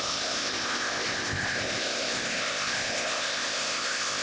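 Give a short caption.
An electric winch on a mud-stuck SUV switching on abruptly and hauling steadily under heavy load, with the vehicle's engine running.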